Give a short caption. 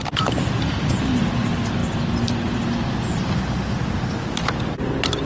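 Softball fielding drill: a handful of sharp smacks of the ball.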